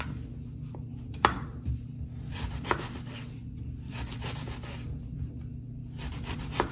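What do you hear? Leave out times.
Kitchen knife cutting vegetables on a cutting board.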